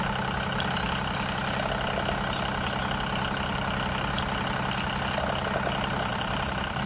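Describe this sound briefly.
Steady engine-like running from a miniature stationary engine model belt-driving a small grape crusher, with a few sharp clicks standing out over it.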